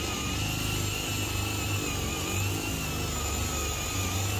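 Handheld drill boring a long bit up through wooden framing overhead, the motor running steadily under heavy load with a slightly wavering whine. Hard going: the drilling is incredibly difficult with one hand.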